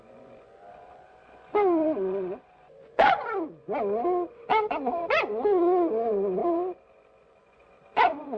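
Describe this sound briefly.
A small dog whining and yipping.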